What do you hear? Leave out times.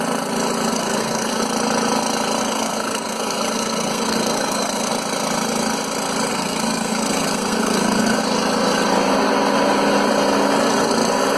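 Scroll saw running steadily, its reciprocating blade cutting through MDF.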